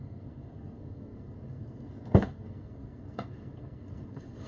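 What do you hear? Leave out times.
Metal clicks and knocks of a T-handle wrench loosening the cylinder nuts on a seized Husqvarna 55 chainsaw.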